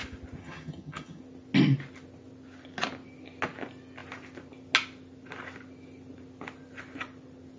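Close-miked eating: chewing and wet mouth smacks, with a fork clicking against a plastic food container as cheese-and-bacon-topped fries are picked up. A short low hum of the voice, like an "mm", comes about two seconds in, over a steady faint electrical hum.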